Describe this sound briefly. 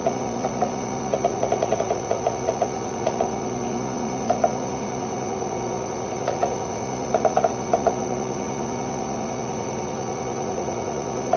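Three-phase electric motor running unloaded on a variable frequency drive at about 20 Hz, a steady hum with a high thin drive whine and a light irregular rattle; the drive's torque compensation has just been set to zero, which makes quite a difference to how it runs.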